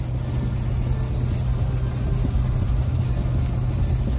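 Steady road noise inside a Ford F-450 pickup's cab at highway speed on a rain-soaked road: a low engine and tyre drone under an even hiss of tyres on wet pavement and rain.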